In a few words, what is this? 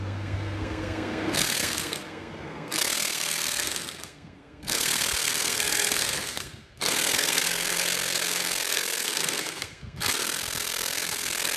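impact wrench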